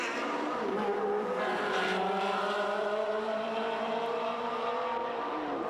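Ferrari 360 Challenge race cars' 3.6-litre V8 engines at high revs on track. The engine note changes about one and a half seconds in, then climbs slowly through one long pull.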